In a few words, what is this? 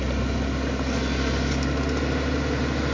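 motor grader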